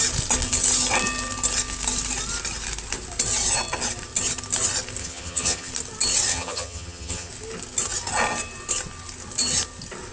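Chopped green chillies and garlic sizzling in hot oil in a metal kadai, stirred with a metal spatula that scrapes and clicks against the pan again and again.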